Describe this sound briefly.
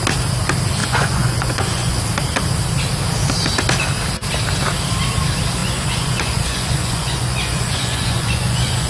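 Outdoor ambience: a steady low rumble.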